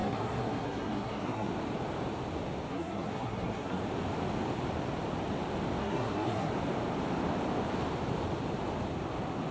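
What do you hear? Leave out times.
Steady, loud wind rush buffeting the microphone of an action camera on a motorcycle at highway speed (about 55–60 mph), with road and engine noise buried in it and no engine note standing out.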